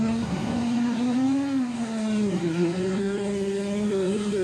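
Turbocharged diesel pickup engine running hard under load as the truck pulls the sled. The engine note climbs a little, drops about two and a half seconds in, and holds lower with a slight waver, with a thin high whistle over it.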